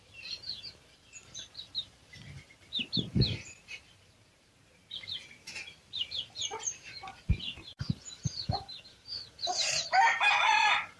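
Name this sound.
rooster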